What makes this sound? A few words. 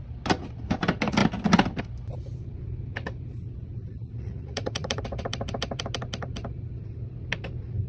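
food dehydrator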